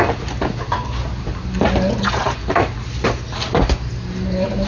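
Sharp scuffs and snaps of footwork and strikes during a taekwondo form, about six of them, spaced unevenly.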